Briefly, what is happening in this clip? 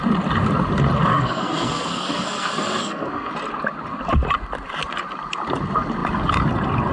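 Underwater sound of a scuba diver.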